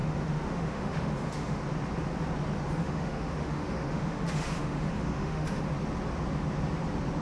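New Orleans streetcar running along its track: a steady rumble and low hum of the car's motors and wheels, with a few short clicks and one brief hiss about four seconds in.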